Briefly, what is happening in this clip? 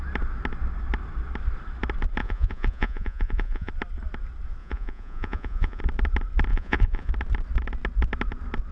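Mountain bike rattling and clattering as it rides fast over a bumpy dirt track, a dense run of sharp knocks, with wind buffeting the handlebar-mounted camera's microphone as a steady low rumble.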